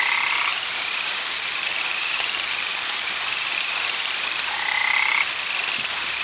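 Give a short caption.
Frogs calling over steady rain.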